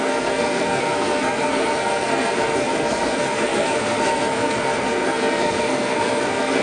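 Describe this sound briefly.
Dry offset plastic cup printing machine running at production speed. It makes a steady, unbroken mechanical hum with constant whining tones.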